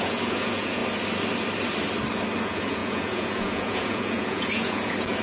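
Steady hiss with a low hum from the kitchen stove area, the gas burner lit under the soup pot; two short knocks near the end.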